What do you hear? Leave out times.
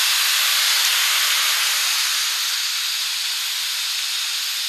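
A chorus of cicadas in the park trees.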